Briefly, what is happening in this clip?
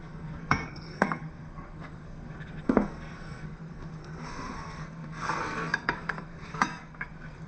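A table knife scraping butter across toast on a ceramic plate, with scattered clicks and clinks of knife and plates and a few louder knocks, over a steady low hum.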